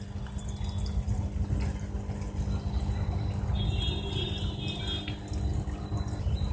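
Water trickling steadily through an aquaponics system's grow pipes, over a low steady hum.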